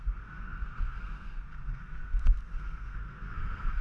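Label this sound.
skis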